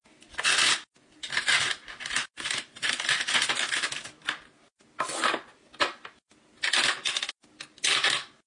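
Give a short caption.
Pens, markers and clear hard-plastic drawer organizers clacking and rattling as they are set down and sorted into a drawer.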